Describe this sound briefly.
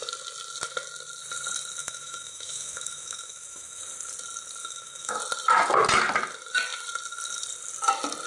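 Sliced onions sizzling as they fry in hot mustard oil in an aluminium pressure cooker, while a metal spatula stirs them, scraping and knocking against the pot.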